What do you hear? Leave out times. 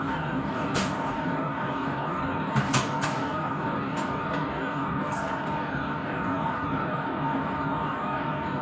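Steady hum of a kitchen range-hood extractor fan, with a few short knocks and clatters of kitchen things being handled.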